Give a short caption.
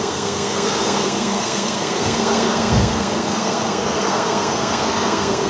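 Steady outdoor weather noise of rain and wind over the sea with surf.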